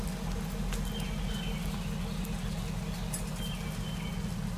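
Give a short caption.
A Hummer SUV's engine running steadily at a slow crawl, a low hum, with light clicks and clatter throughout.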